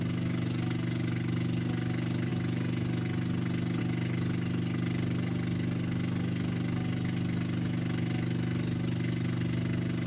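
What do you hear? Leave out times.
Small fishing-boat engine starting.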